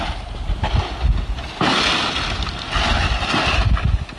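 Wind buffeting the microphone, with a sharp knock a little under two seconds in and a lighter one later.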